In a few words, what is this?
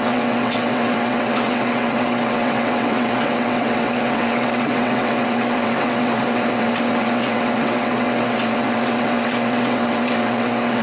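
electrical hum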